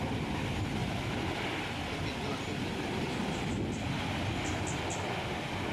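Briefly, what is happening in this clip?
Bangkok Airways Airbus A319 jet engines heard from a distance as a steady rumble while the airliner rolls along the runway.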